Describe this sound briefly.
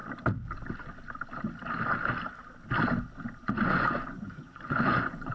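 Small sea waves lapping and slapping against the hull of a kayak floating at rest, in an uneven run of splashes.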